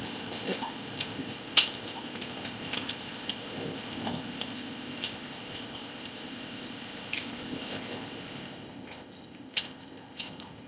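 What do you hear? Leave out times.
Hand squishing cooked rice into chicken curry on a plate, a steady wet squelching with small clicks.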